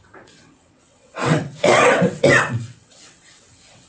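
A man clears his throat and then coughs twice in quick succession, about two seconds in, the second cough slightly weaker than the first.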